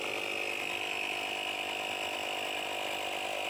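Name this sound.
tire inflator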